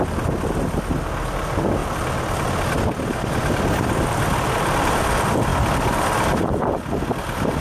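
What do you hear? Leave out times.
Cars, vans and trucks idling and creeping in a snowbound traffic jam: a steady engine rumble, broken by irregular thumps.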